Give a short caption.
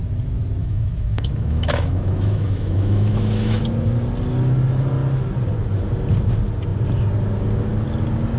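In-cabin sound of a 2015 Buick Encore's 1.4L turbocharged Ecotec four-cylinder on a test drive: a steady low engine and road rumble. The engine note rises as the car accelerates and drops back several times, as at gear changes.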